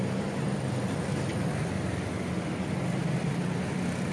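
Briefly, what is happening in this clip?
Street traffic noise: a steady low engine hum with road noise, from motor vehicles running close by.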